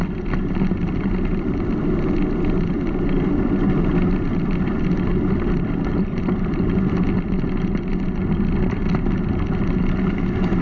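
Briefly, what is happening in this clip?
Steady rumbling ride noise from a mountain bike rolling along a gravel towpath, with tyre roar and wind buffeting the camera's microphone and a few light clicks and rattles from the bike.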